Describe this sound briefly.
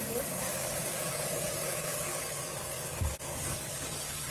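Water from a kitchen tap running steadily into a plastic bowl, filling it and dissolving the salt in the bottom into a brine.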